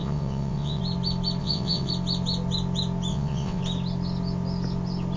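Small birds chirping in quick runs of short, high peeps, several a second, over a steady low hum.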